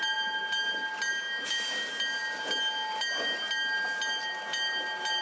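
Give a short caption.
Freight train rolling past, loud, with several steady high whining tones and occasional clicks over the noise of the cars.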